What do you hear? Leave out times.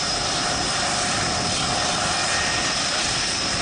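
AMX A-11 jet's Rolls-Royce Spey turbofan running at ground idle: a steady loud rushing noise with a high whine.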